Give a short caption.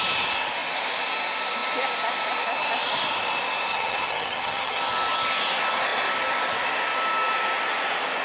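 Handheld leaf blower switched on and running flat out, a steady rush of air with a high whine over it, blowing upward to hold an inflated beach ball aloft.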